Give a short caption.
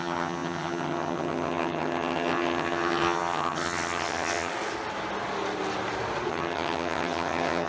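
A pack of stock cars racing around a short oval at full throttle. Several engines run at once, their pitches rising and falling as the cars come past and go away.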